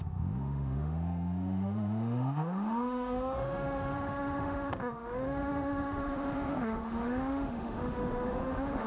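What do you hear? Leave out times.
Sport motorcycle engines running hard. First a group of bikes passes at speed with wind hiss.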